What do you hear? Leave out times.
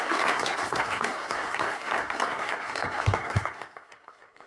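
Audience applauding.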